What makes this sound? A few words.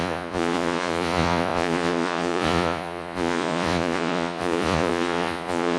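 fireworks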